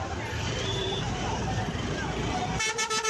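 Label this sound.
vehicle horn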